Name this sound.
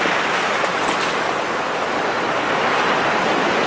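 ocean waves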